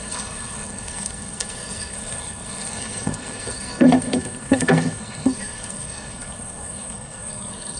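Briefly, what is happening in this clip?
Steady high-pitched drone of insects in the swamp vegetation.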